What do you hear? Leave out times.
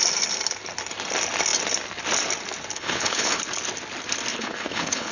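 Dry popcorn kernels poured from a plastic bag into a plastic measuring cup: a steady rattling patter of kernels landing, with the bag crinkling.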